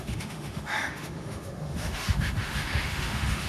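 A hand-held scrubber rubbing over the soapy, foam-covered plastic case of a car battery in an engine bay, an uneven scratchy rustle. A short, higher sound stands out about half a second in.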